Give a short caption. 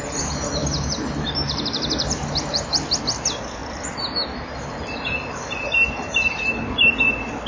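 Small bird singing.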